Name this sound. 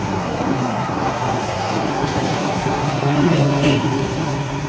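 road traffic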